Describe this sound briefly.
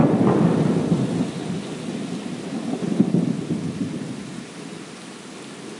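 Thunderstorm: steady rain.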